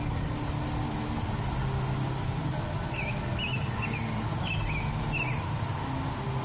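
A cricket chirping in an even, regular rhythm, with a songbird calling briefly a few times, over a steady low background rumble.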